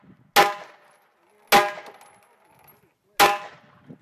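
Four pistol shots at irregular spacing of about one to two seconds, each followed by a short fading ring.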